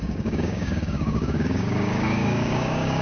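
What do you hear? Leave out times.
Sport motorcycle engine pulling away and accelerating up through the gears, its pitch climbing with each gear and dropping at each shift.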